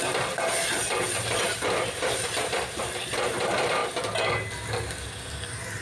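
Metal spoon stirring and scraping chopped tomato and onion masala around a hot metal pot, a quick run of scrapes over a light sizzle of the frying. The stirring stops about four seconds in, leaving the faint sizzle.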